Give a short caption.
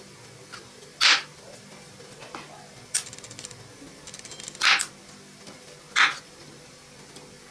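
Kitchen knife cutting broccoli stems into florets on a wooden cutting board.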